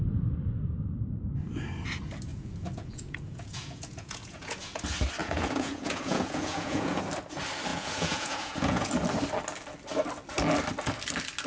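Hands handling an inflated latex balloon and its ribbon: irregular rubbing, crackling and small squeaks, starting about one and a half seconds in.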